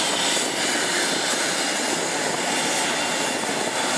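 Bombardier CRJ-900 regional jet's twin rear-mounted turbofan engines running at taxi power as the aircraft rolls past, a steady loud jet rush with a faint high turbine whine.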